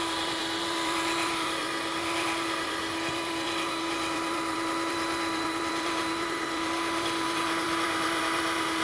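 Household drill running at a steady speed with a sanding pad pressed to a plastic headlight lens: a constant motor whine over an even sanding hiss, sanding the haze off the lens.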